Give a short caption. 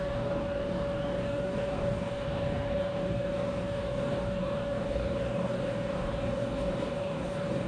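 Steady hum of facility ventilation and machinery.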